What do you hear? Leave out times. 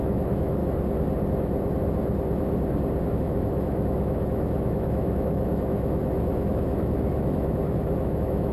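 Diesel locomotive engine idling, a steady low hum with several held tones that does not change.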